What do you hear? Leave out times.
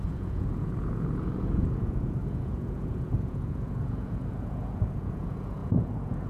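Aerial firework shells bursting at a distance.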